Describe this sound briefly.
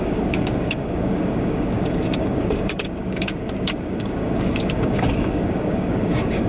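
Steady running hum of a parked car, heard from inside the cabin.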